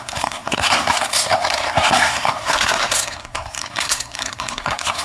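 Hands rummaging through cardboard and plastic packaging: an irregular run of rustles, crinkles and small clicks and knocks.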